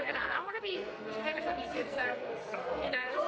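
Young women's voices talking over one another, excited chatter with no other sound standing out.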